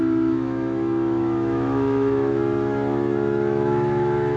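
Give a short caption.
Polaris RZR Pro R's 2.0-litre four-cylinder engine, fitted with an EVO header and EVO muffler, running under load on an engine dyno. Its pitch climbs steadily as the revs sweep from about 7,200 to 8,700 rpm during a power run.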